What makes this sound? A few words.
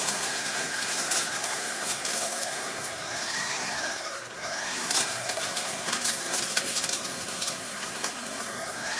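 paper shredder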